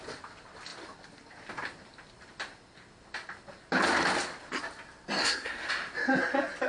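A five-gallon plastic water jug is set upside down onto a water cooler with a loud thump about three and a half seconds in, followed by irregular glugging as water drains into the cooler and air bubbles up into the jug.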